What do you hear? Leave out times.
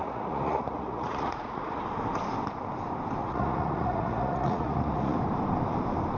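Ice hockey skate blades scraping and carving on rink ice, with hockey sticks and puck clacking sharply now and then.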